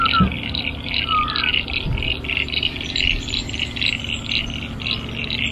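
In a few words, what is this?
chirping chorus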